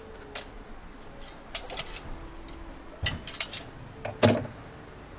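A handful of sharp clicks and knocks from handling things at a wooden food-stall counter and the gas burner in the cabinet beneath it, the loudest a knock with a brief ring about four seconds in.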